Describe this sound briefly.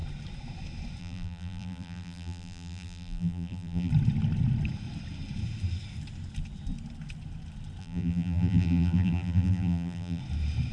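Scuba regulator breathing heard underwater.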